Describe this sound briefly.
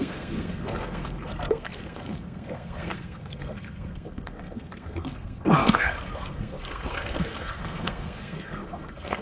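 Water lapping and slapping against a small boat's fibreglass hull, with wind buffeting the microphone. A few louder sudden splashing knocks stand out.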